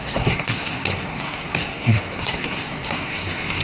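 Screwdriver tightening a brass terminal screw on a plastic light switch: faint, irregular small clicks and ticks.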